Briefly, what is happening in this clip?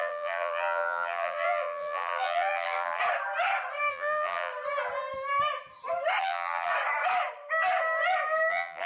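Four dogs howling together, their long, wavering howls overlapping at different pitches.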